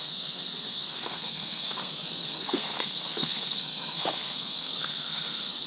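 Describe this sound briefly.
A steady, high-pitched drone of summer insects in the streamside trees, unbroken throughout, with a few faint clicks.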